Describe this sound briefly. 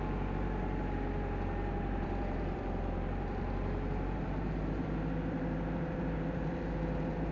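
International Hydro tractor's diesel engine running steadily, its pitch rising and falling a little.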